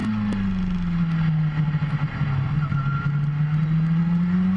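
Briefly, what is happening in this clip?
Inline four-cylinder engine of a 2004 Suzuki GSX-R600 through a Werx exhaust, heard from the bike while riding hard on track. It revs up through the gears, its pitch climbing and dropping sharply at each quick upshift.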